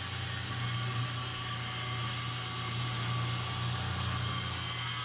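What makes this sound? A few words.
power saw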